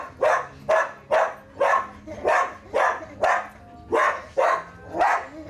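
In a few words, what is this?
dog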